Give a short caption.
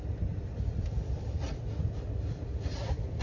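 A steady low rumble.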